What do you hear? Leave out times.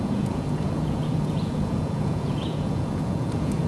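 Small twig fire crackling faintly, with a few sharp snaps.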